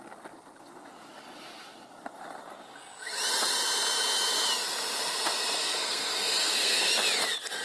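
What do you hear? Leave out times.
Electric ducted fan of an FMS F-16 80 mm EDF jet whining over a rush of air.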